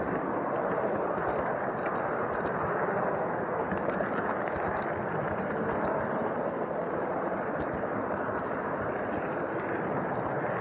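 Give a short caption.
Steady rolling rumble of a model train's wheels on the track, picked up close by a camera riding on a flat wagon.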